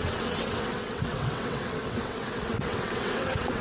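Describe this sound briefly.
Honey bees buzzing around an open hive, a steady hum throughout.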